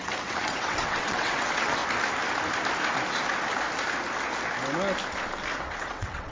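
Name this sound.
applause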